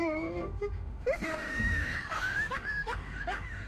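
A person laughing. A wavering, drawn-out note opens it, then a run of short rising bursts follows, about two or three a second.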